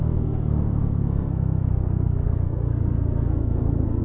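Yamaha scooter's engine running steadily on the move, heard from the rider's seat with the rush of riding noise over it. About three and a half seconds in, the engine note changes and sits higher.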